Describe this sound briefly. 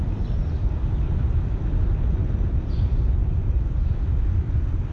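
Wind rumbling on the microphone of a helmet-mounted GoPro Hero9 as a bicycle is ridden along a street: a steady, loud low rumble. A few faint, short high chirps come through now and then.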